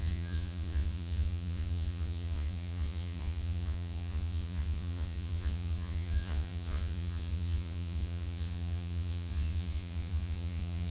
龍崗綜合訓練場, Zhongli Dist., Taoyuan City - Disabled military training ground
Disabled military training ground, Birds sound, traffic sound
Taoyuan City, Taiwan, 26 July 2017, ~06:00